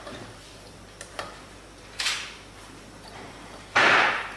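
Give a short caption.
Fingers handling a car key fob's small circuit board and rubber weather seal on a wooden table: a few light clicks and rustles.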